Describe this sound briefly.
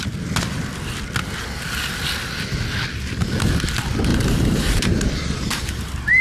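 Aggressive inline skate wheels rolling over concrete and asphalt, with a run of sharp clacks as the skates hit the ramp coping and land.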